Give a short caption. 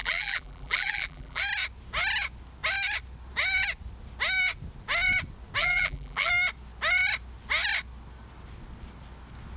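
Amazon parrot screaming.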